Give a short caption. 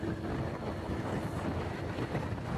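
Wind buffeting the microphone over the steady running of a Honda Pop 100's small single-cylinder engine, cruising at road speed.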